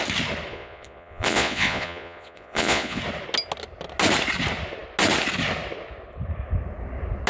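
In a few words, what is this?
rifle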